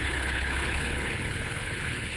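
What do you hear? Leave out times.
Motorbike engine running at low speed in slow street traffic, heard from a camera mounted on the bike, with wind and road noise.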